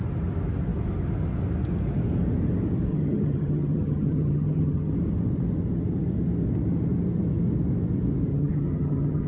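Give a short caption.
Steady cabin roar of a Boeing 737-800 in flight, its CFM56-7B engines and the airflow heard from a window seat over the wing, with a low steady hum under it. The flaps are extended for the approach to landing.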